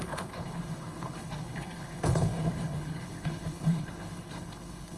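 Freshly boiled water poured from an electric kettle into a ceramic mug onto a teabag, with a single sharp clunk of the kettle or crockery a little over two seconds in and a few light clinks after it.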